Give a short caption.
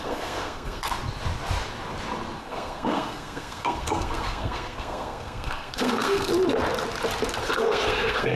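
Plastic bag crinkling and rustling, with scattered clicks and knocks of hard crab shells and claws against the sink and pot as live blue crabs are pulled out of the bag by hand.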